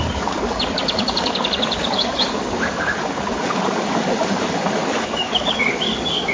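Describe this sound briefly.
Water splashing and trickling as a white-rumped shama bathes in a shallow tray, with short bird chirps and trills now and then over the steady water sound.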